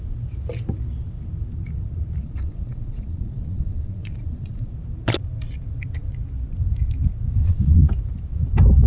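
Wind rumbling on the microphone, with scattered small clicks and taps as a rod, reel and fish are handled. A sharp click comes about five seconds in, and low thumps come in the last two seconds.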